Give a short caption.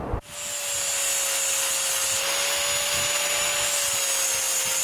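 Handheld angle grinder running with a steady whine, its disc grinding a small rusted metal part of an antique iron.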